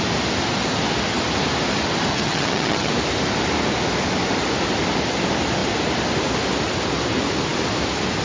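Mountain stream and small waterfall rushing over boulders: a steady, unbroken rush of water.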